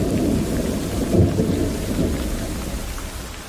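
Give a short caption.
Thunderstorm.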